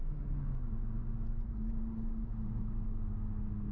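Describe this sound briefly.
Honda Civic FN2 Type R's 2.0-litre four-cylinder engine running under way, heard from inside the cabin over steady road rumble.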